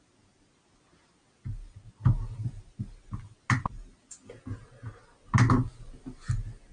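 Dead silence for about two seconds, then a series of faint, irregular clicks and soft knocks from operating the computer, the loudest about three and a half and five and a half seconds in.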